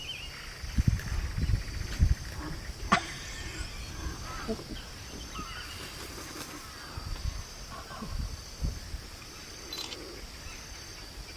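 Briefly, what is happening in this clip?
A steady, pulsing high insect buzz, with scattered short calls from the hyacinth macaws at the nest and soft low rumbles of wind or handling on the microphone.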